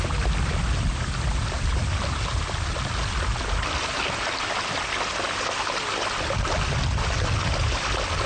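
Wind buffeting the microphone: a gusty low rumble with hiss above it. It eases in the middle and gusts up again about six and a half seconds in.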